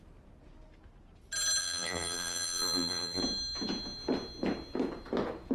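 Old rotary desk telephone's bell ringing: one ring starts suddenly about one and a half seconds in, its tones lingering and fading. A quick run of short knocks follows, about three a second.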